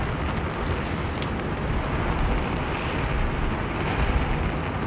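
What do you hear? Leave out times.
Pen tip scratching across paper while writing a signature: a faint, even scratchy noise that swells with the strokes, with a few light ticks.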